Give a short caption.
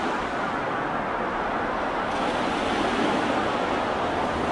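Sea waves and surf.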